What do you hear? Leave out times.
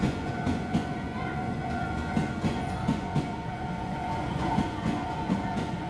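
Taiwan Railways EMU700 electric commuter train passing over a level crossing, its wheels clacking over the rail joints in repeated groups of knocks over a rumble. The crossing's warning bell rings continuously on top.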